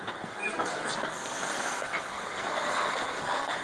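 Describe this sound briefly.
Narrow-gauge wooden passenger carriages rolling slowly past at walking pace behind a steam locomotive: a steady rumble of wheels on rail, with scattered clicks and knocks.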